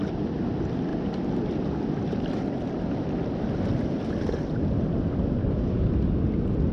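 Shallow ocean surf washing and swirling steadily around the wader's legs, with a few faint splashes as a sand scoop is lifted out of the water.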